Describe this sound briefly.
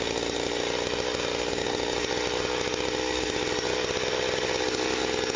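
Gas chainsaw cutting through logs.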